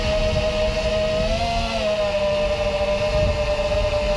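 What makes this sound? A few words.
drone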